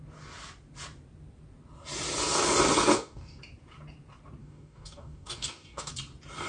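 A person eating instant noodles close to the microphone: a loud slurp lasting about a second, then wet chewing and mouth clicks, with a second, shorter slurp near the end.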